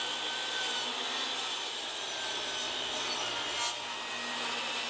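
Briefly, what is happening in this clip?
Portable jobsite table saw running and ripping a 2x10 board lengthwise into 3-inch strips: a steady, loud motor whine with the blade cutting through the wood.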